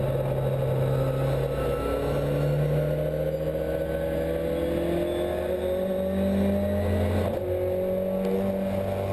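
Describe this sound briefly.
Millington-engined Ford Escort race car heard from inside the cabin, its four-cylinder engine running at moderate revs with the note rising and falling with throttle and gear changes, the car being driven gently.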